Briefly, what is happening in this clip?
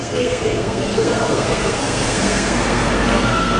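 Amsterdam metro train pulling into the platform: rumbling wheels on the rails, with a whine from the drive and brakes that dips slightly in pitch as it slows.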